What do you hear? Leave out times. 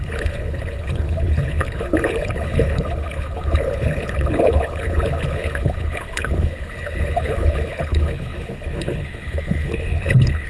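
Muffled underwater noise of water swirling and sloshing around a camera just below the surface.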